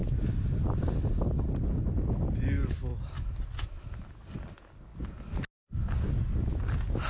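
Wind buffeting the camera microphone, a heavy low rumble, with footsteps on rock. The sound cuts out completely for an instant about five and a half seconds in.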